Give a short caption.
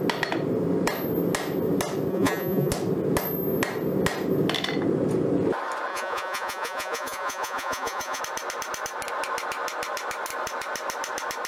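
Hand hammer forging a red-hot Damascus steel dagger blade on an anvil.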